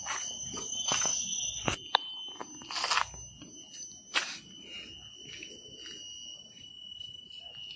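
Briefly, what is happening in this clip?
Footsteps crunching irregularly on a forest trail, under a steady high-pitched insect drone.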